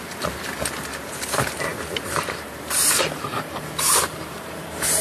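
French bulldog in an inflatable recovery collar thrashing about in a fleece car-seat dog bed: several short scraping, rustling bursts as the collar and her body rub against the bed and the leather seat, with one sharp knock about one and a half seconds in.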